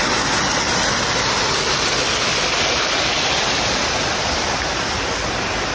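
A small forest waterfall and stream rushing steadily over rocks, easing a little in loudness in the second half.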